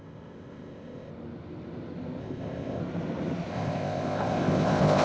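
A vehicle approaching, its noise growing steadily louder over several seconds and loudest near the end.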